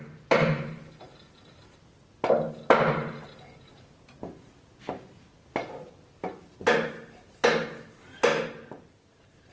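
A wooden handle being knocked into the eye of a forged steel axe head: about a dozen sharp knocks, each with a short ringing decay, irregularly spaced, with a pause of about two seconds near the end.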